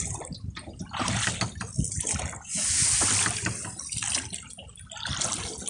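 A wooden oar rowing a small boat, its blade dipping and pulling through the water with irregular splashing and dripping, and a louder splash about two and a half seconds in.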